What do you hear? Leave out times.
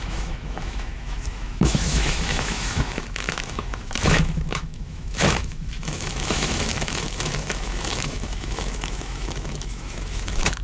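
Hands crushing, squeezing and rubbing dyed gym chalk powder in a tray: soft powdery crunches and rustles at irregular moments.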